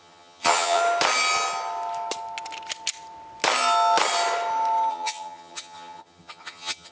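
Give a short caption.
Glock 19 9mm pistol fired in quick strings of shots, each shot answered by steel targets ringing as they are hit.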